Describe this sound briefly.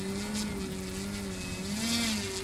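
Radio-controlled Extra 330SC aerobatic model plane in flight, its motor and propeller note rising and falling in pitch as the throttle changes through manoeuvres.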